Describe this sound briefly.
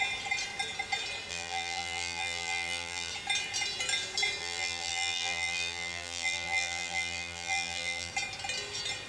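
Swiss cowbells on a grazing herd of cows, many bells clanking irregularly and overlapping in a continuous jangle of ringing tones as the cows move their heads.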